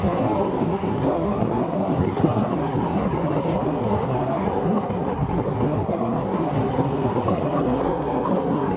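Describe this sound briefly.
Strong wind from an approaching typhoon buffeting the microphone in a loud, steady rumble, with heavy surf breaking on the rocky shore beneath it.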